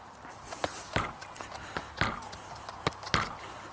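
Football kicked against a low panelled wall and played back off the foot on artificial turf: a string of short, sharp knocks, about two a second and slightly uneven, from the foot touches and the ball striking the boards.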